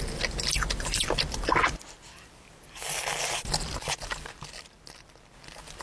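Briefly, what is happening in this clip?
Close-miked eating of spicy instant ramyeon: noodles slurped and chewed with wet smacks and clicks, in bursts with short quiet pauses between.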